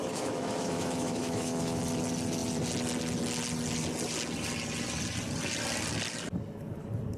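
Fairchild PT-19 trainer's engine and propeller droning loudly as the plane flies past, the pitch steady and sinking slightly. About a second before the end the sound cuts off abruptly, leaving a dull, uneven rumble.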